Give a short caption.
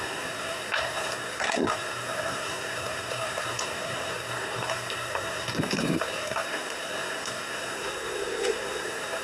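Scattered clicks and knocks of small parts being handled: a 3D-printed plastic holder fitted onto a stepper motor's shaft and a hex key working its set screw.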